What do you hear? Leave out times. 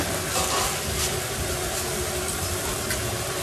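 Steady low rumble like an engine running, with a few light clicks and taps.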